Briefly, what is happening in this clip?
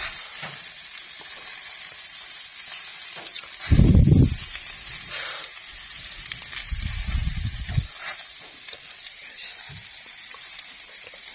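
Wild boar meat and fat sizzling on a wire grill over an open wood fire, with small sharp crackles from the fire.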